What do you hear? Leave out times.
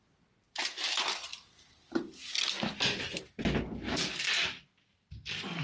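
Intermittent knocks, scrapes and clatter of hand work on a concrete footing: wooden blocks and a tape measure being set down and moved.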